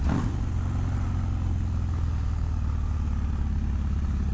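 Harley-Davidson Dyna's twin-cam V-twin running steadily at highway cruising speed through a Bassani Road Rage 3 exhaust, with wind rushing over the helmet mic. The engine note shifts near the end.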